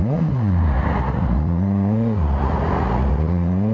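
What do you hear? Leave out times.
Sport motorcycle engine idling.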